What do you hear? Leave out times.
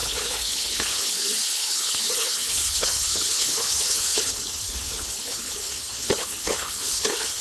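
Water rushing steadily over rocks in a stream.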